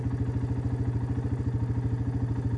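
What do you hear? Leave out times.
Four-wheeler engine running at a steady, unchanging pitch.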